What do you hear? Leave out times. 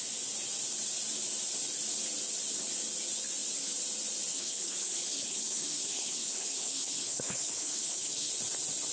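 Grohe Rainshower 27195000 overhead shower head running.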